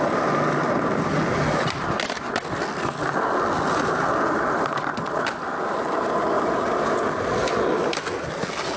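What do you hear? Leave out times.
Skateboard wheels rolling over pavement, with many sharp clacks of the board popping and landing scattered throughout.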